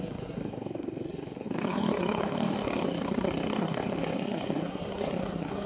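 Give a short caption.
2006 Yamaha YZ450F's single-cylinder four-stroke engine under way on the trail, its revs rising and falling again and again as the rider works the throttle.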